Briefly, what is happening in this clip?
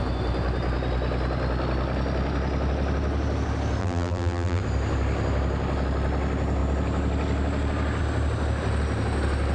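Train wheels clicking and knocking over rail joints.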